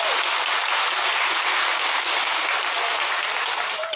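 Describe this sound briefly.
Congregation applauding.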